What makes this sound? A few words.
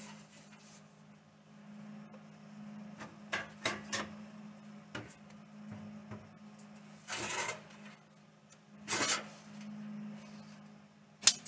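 welder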